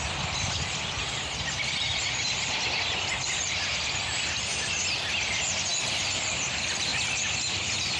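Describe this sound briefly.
A large flock of birds calling and chirping all at once, a dense, continuous chatter of many short high calls, over a low background rumble.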